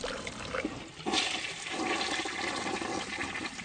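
Toilet flushing: water rushes in about a second in and keeps running steadily, easing off towards the end.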